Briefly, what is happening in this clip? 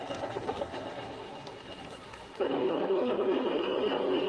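Recorded diesel engine sounds from LokSound 5 DCC sound decoders, played through small EM2 speakers in OO gauge model trains.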